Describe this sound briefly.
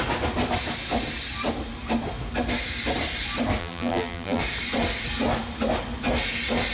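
Double Fairlie narrow-gauge steam locomotive Merddin Emrys starting away with a train.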